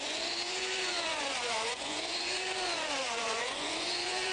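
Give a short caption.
Die grinder cutting grooves into a block of ice.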